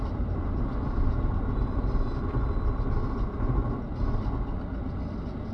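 Steady road and engine noise of a moving car, with no impact. It cuts off abruptly near the end.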